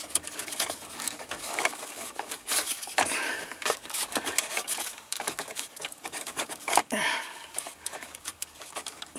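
A power-outlet socket and its metal dash bracket being worked by hand: irregular clicks, scrapes and rattles of metal and plastic as the socket is twisted to free it.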